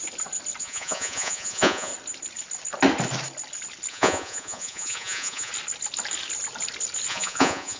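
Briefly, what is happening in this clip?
Shallow water trickling and splashing as hands scoop and work in it.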